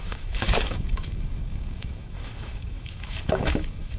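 Dry sticks knocking and cracking as they are laid onto a small campfire: a few sharp cracks, the loudest just under a second in, another strong one about three and a half seconds in.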